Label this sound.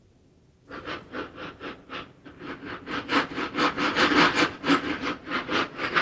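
pencil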